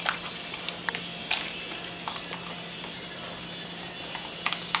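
Scattered crinkles and clicks of clear plastic packaging and tubing being handled, over a steady low hum.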